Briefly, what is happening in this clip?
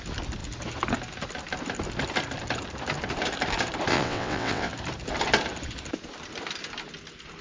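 A Roadmaster mountain bike being handled and wheeled along a sandy dirt trail.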